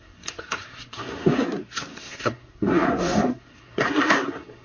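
Hands sliding and setting down items on a desktop (a paper swatch tag and a glass dip pen), making soft rubbing and scraping sounds in three or four short bouts.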